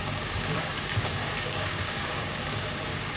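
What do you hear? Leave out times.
Chopped garlic sizzling steadily in hot oil in a nonstick pan, being lightly fried before the other ingredients go in. A spatula stirs it and now and then gives a sharp tap or scrape on the pan.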